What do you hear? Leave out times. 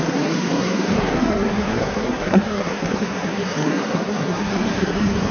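Artificial surf breaking and washing along a wave pool, a steady rushing noise, with gusts of wind rumbling on the microphone now and then.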